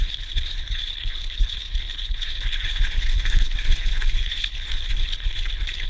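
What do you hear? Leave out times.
GT Outpost Trail mountain bike's tyres rolling over a gravel and leaf-strewn forest track: a steady crackling hiss. Wind rumbles low on the chest-mounted action camera's microphone.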